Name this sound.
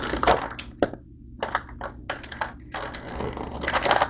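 snack bag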